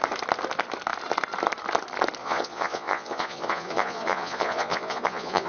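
Crowd applauding, a dense run of hand claps.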